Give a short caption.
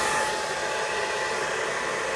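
Handheld hot-air blower running steadily over wet poured acrylic paint. It makes a constant blowing rush with a faint high whine that swells and eases as the blower is moved, spreading the paint across the canvas.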